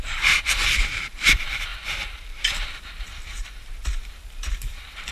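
Ice axe and boots plunging into snow: a run of soft crunches with a few sharp knocks.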